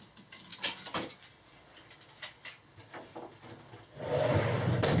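Offscreen handling noise: a few light knocks and clicks, then about four seconds in a louder rustle ending in a sharp clack, as clothes on hangers are gathered and brought back.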